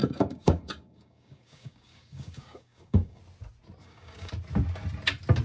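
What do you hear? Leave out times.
Wooden cabin floorboards (bilge boards) being pried up and lifted out of the floor, giving a series of wooden knocks and thunks.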